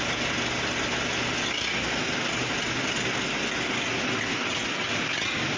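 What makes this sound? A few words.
tractor engine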